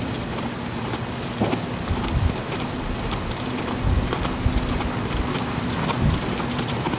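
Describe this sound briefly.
Hoofbeats of a saddled horse walking on soft arena sand: faint, muffled steps with light clicks throughout.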